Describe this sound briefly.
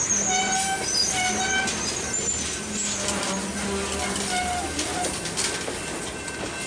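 Freight train covered hopper cars rolling past at close range: a steady rumble and clatter of steel wheels on the rails.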